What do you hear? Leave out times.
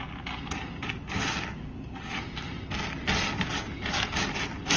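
Dry pinto beans clicking and scraping as fingers push and sort them across a textured mat, picking out small rocks.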